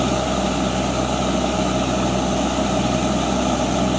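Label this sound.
drilling rig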